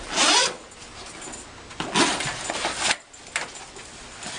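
Zipper on a kayak storage bag being pulled open in two strokes, a short one and then a longer one about two seconds later.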